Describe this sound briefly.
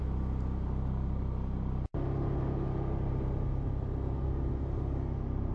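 A vehicle's engine running steadily with road noise, heard from on board.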